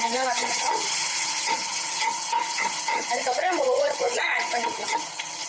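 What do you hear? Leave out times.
Chopped onions and green chillies sizzling in hot oil in a kadai while a perforated steel spatula stirs and scrapes them around the pan.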